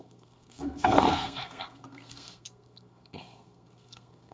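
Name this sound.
chewing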